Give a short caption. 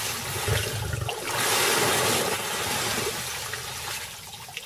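Water splashing and churning as lions charge through a shallow river, in two surges.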